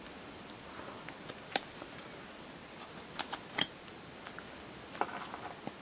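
Thin gold foil chocolate-coin wrapper crinkling in the fingers as it is bent and pressed around a foil stem: scattered sharp crackles, the loudest about three and a half seconds in, over a steady hiss.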